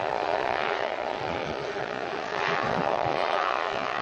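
Boeing 737-300 jet engines (CFM56 turbofans) running as the airliner taxis: a steady rushing noise with a held tone underneath, swelling a little midway.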